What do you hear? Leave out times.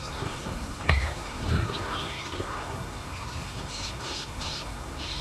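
Red-billed oxpeckers calling: many short, quick chirps in clusters, faint.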